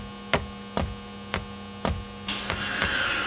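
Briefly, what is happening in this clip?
A steady low hum that slowly grows louder.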